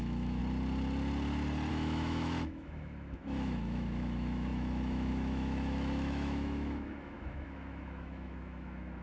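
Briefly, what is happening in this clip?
Ford Mustang GT's V8 under hard acceleration, its note climbing in pitch through several long pulls. The pulls are broken by upshifts and stretches off the throttle.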